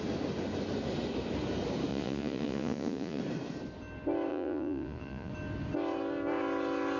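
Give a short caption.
Freight cars (tank cars, covered hoppers and boxcars) rolling past at speed: a steady rumble with wheel clatter on the rail joints.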